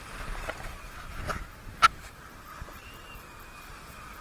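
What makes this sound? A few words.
water splashing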